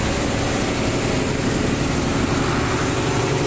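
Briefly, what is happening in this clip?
Six-cylinder MWM diesel engine of the ferry's tug boat running steadily as it pulls the river ferry: a deep, even hum.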